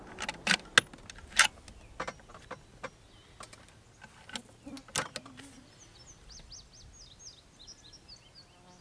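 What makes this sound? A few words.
rifle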